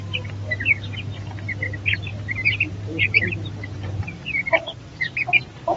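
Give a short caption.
Chicks peeping softly: many short, high peeps, scattered and overlapping, with a few lower clucks from the hen.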